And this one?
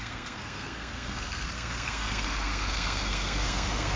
Sound effects > Vehicles
Bus driving towards the microphone , recorded on iphone 8 mic